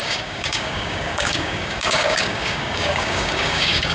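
Raw trevally pieces being put by hand into masala paste in a large metal pot: a handful of short, scattered knocks and soft impacts against the pot.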